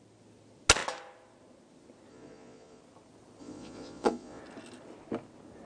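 A single sharp shot from a modified pre-1975 Crosman 760 pump air rifle firing a BB, with a short ringing tail. A few seconds later come three fainter clicks as the rifle is worked again.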